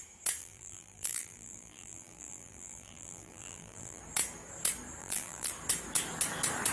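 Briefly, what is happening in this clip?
Novatec D742SB rear freehub ratcheting as the wheel coasts.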